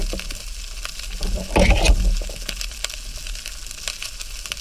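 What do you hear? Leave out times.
Underwater ambience heard through a speargun-mounted camera: water swishing and a low rumble, with irregular crackling and a few louder knocks.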